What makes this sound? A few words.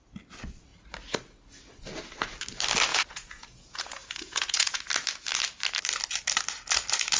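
card pack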